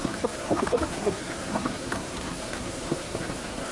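Chickens pecking at feed on the ground: scattered light taps, busiest in the first second and a half, then sparser.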